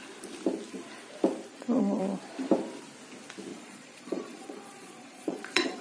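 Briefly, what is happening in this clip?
Metal cookware clinking: scattered quiet knocks.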